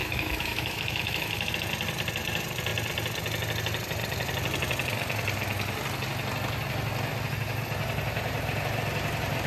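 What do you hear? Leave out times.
Honda Dio AF34 scooter's small single-cylinder two-stroke engine idling steadily. It now runs after failing to start, a fault the mechanic puts down to a fuel blockage.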